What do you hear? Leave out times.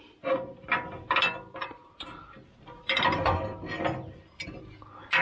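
Steel clinks, knocks and scrapes as a box blade's ripper spikes and their pins are handled and reset in their slotted holders. The metal taps come irregularly, some ringing briefly.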